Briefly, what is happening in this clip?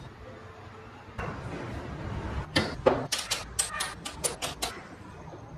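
Carved wooden car parts clicking and knocking as they are handled and set down.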